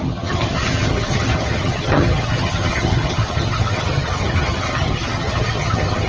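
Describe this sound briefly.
Bathtub tap running steadily, water gushing into a filling tub.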